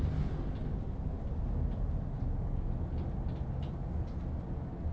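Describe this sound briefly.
Bus engine and road noise heard from inside a moving bus: a steady low rumble.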